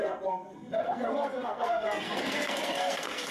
Togbe Tawiah St, Ho, Ghana - church of ARS beginning of service
It was just after darkness fell we arrived at the church. Service was in the open air and a big fire was lightning the place. There we portrets of Wovenu and a small amplifier with microphone.